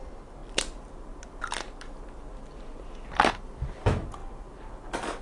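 Five short, crisp clicks and crunches at irregular intervals, the loudest about three seconds in, from desk items being handled.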